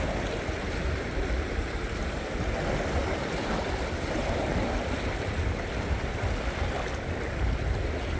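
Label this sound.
ocean waves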